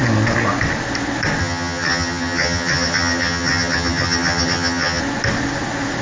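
Computer keyboard being typed on: a run of irregular key clicks, a few a second, that stops near the end, over a steady low hum.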